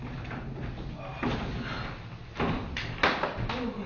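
Footsteps on stage-platform steps as a man walks down them: a handful of heavy steps in the second half, the loudest about three seconds in.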